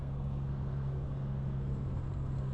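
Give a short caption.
A road train's diesel engine droning steadily under way at highway speed, heard from inside the cab, with road and tyre noise.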